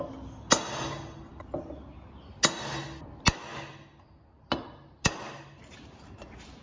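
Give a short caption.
WD-40 aerosol can spraying through its straw onto rusted bolts of a cast-iron stove grate.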